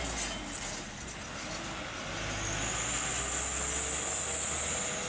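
Mitsubishi Fuso dump truck's diesel engine running as the truck drives along the road, a low steady hum with a slowly gliding note. A thin high whine runs for about three seconds mid-way.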